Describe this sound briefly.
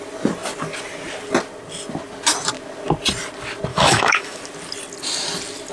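Whetstones being put into a plastic tub of water to soak: sharp knocks and splashes of the stones going into the water.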